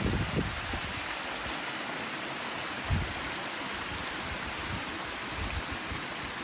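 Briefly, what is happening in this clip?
Water of a small waterfall spilling over travertine ledges into pools, a steady rushing hiss, with a few soft low bumps.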